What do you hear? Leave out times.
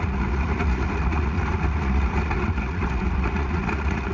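360 sprint car's V8 engine running steadily at low speed, with no hard revving, as the car rolls slowly off the track.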